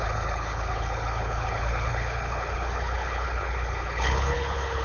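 Engine of a tracked armoured vehicle running steadily at low revs as it crawls over sand, with a brief louder noise about four seconds in.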